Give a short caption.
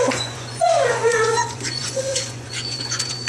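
Chihuahua puppies playing.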